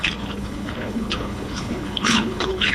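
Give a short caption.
Someone eating fried chicken close to the microphone.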